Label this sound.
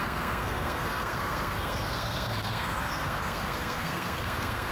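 bird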